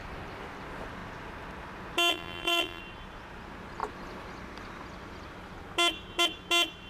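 Benelli TRK 502X motorcycle's stock horn sounded in short beeps: two about two seconds in, then three quick ones near the end. It is a single steady pitch that the owner finds far too weak for the bike, smaller than a scooter's horn.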